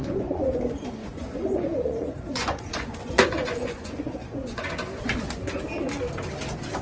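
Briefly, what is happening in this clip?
A flock of domestic pigeons cooing continuously, many birds overlapping. Scattered clicks run through it.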